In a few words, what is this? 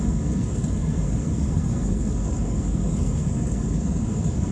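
jet engine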